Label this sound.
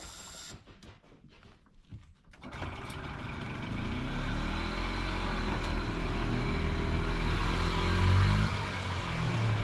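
golf cart engine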